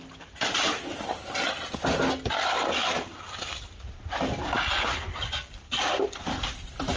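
Shovels and a hoe scraping and chopping through wet concrete mix on the ground, in a series of irregular strokes.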